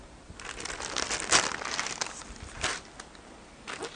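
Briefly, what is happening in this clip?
Sarees being handled and unfolded, rustling in several short bursts.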